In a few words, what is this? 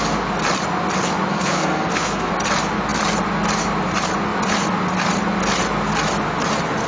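ramming mix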